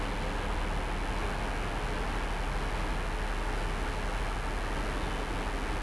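Steady, loud hiss-like background noise with a constant low mains hum underneath, unchanging throughout.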